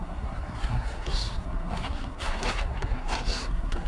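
A few short scraping and rustling sounds of plastic interior trim, the hatch privacy cover, being handled and worked loose, over a steady low rumble.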